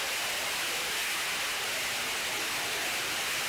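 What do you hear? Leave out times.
Copenhagen Suborbitals TM65 liquid-fuel rocket engine, burning ethanol and liquid oxygen, igniting on a static test stand.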